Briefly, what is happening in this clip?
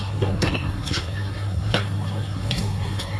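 A person drinking from a plastic bottle, with small swallowing and dripping clicks over a steady low hum. A few faint high gliding calls sound in the background.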